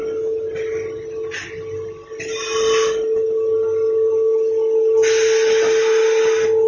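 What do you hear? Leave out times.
Paper pulp egg tray forming machine running: a steady motor whine throughout, with three bursts of air hiss.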